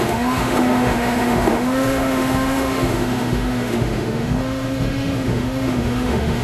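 Corded electric string trimmer running with a steady motor whine. Its pitch dips briefly several times as the line bites into weeds, then recovers.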